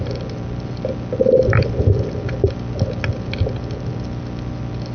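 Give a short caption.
Underwater sound around the camera.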